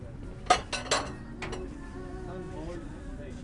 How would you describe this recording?
Standing in the cookware and personal hygiene aisle in J Mart Supermarket